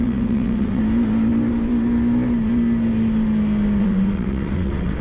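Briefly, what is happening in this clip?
Motorcycle engine running at a steady cruising speed, its pitch sagging slowly.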